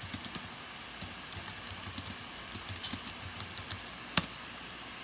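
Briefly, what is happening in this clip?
Computer keyboard typing, a quick run of light key clicks as a terminal command is typed.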